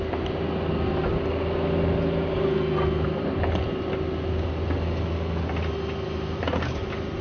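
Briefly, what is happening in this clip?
Cat 304 mini excavator's diesel engine running steadily under load as it digs a trench, with scattered clanks and knocks from the bucket and linkage working in the soil.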